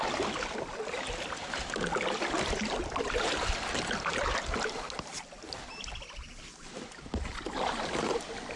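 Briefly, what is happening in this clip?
Kayak paddle strokes: the blades dip and splash in the water while water washes along the hull of an inflatable kayak.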